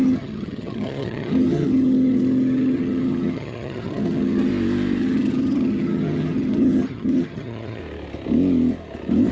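Dirt bike engine running at low speed under a constantly changing throttle. It revs up and eases off again and again, with several short, sharp throttle blips in the second half.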